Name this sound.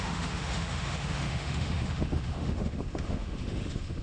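aircraft engine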